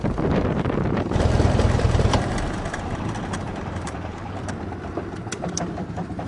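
The Fox Moth's de Havilland Gipsy Major inverted four-cylinder engine running at taxi power. It gets a brief burst of throttle about one and a half seconds in, then settles back to a quieter idle.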